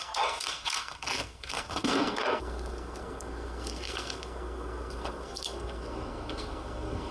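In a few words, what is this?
water tap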